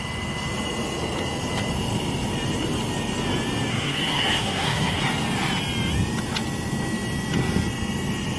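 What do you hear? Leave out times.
Electric hydraulic pump motor of a radio-controlled excavator whining steadily, its pitch dipping and recovering as the load changes while the bucket digs.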